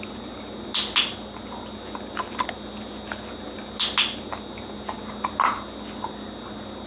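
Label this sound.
clicker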